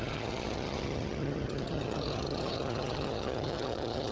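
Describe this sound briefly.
Wind buffeting the microphone over breaking surf: a loud, rough rush of noise that swells and eases.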